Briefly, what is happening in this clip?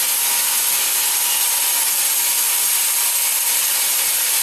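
Band sawmill blade cutting lengthwise through a teak log, a steady sawing whine and hiss.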